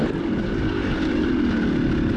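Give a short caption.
Dirt bike engine being ridden hard over rough trail, its revs rising and falling again and again as the throttle is worked.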